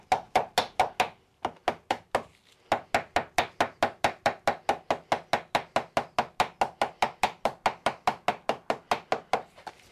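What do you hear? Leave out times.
Small ball-pein hammer tapping rapidly and evenly on steam jointing paper laid over a steam engine's cylinder block, in long runs with a few short pauses. The blows cut the paper against the block's edges and bore, tapping out a cylinder gasket.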